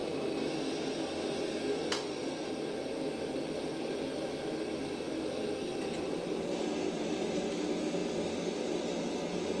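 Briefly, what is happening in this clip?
Forge burner running with a steady, even rushing noise.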